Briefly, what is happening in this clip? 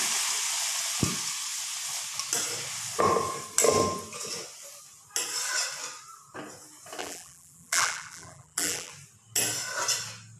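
Boiled peas and potatoes sizzling loudly as they go into hot tomato masala in a karahi.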